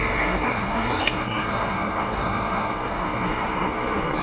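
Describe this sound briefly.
Distant whine of a small electric RC plane motor, wavering up and down in pitch as the throttle changes, over a steady background of noise.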